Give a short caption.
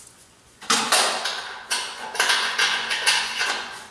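Stainless steel ash bucket and funnel clanking against the steel stand and kettle grill bowl as they are handled and fitted by hand.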